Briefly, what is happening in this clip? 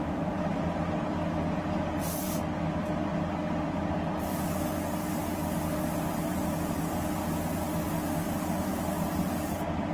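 Spray gun hissing as it lays a spray-chrome silvering coat onto a black-based bumper overrider.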